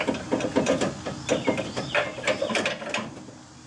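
Metal and plastic rattling and clunking as the bar across the top of a 2015 Chevy Silverado's radiator support is tugged and wiggled. It has been unbolted but is still caught on something. There is an uneven run of clicks and knocks for about three seconds, dying down near the end.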